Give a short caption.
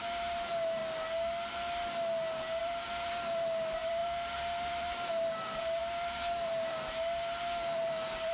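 Wap GTW12 wet-and-dry vacuum's motor running with a steady whine, used as a carpet extractor to suck rinse water out of an upholstered bed base.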